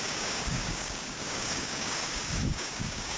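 Strong gusting wind and rain beating on the nylon fly of an REI Half Dome 2 Plus tent, heard from inside as a steady loud rush. Two low thumps from gusts come about a half and two and a half seconds in.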